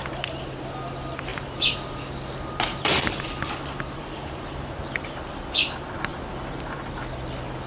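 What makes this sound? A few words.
bird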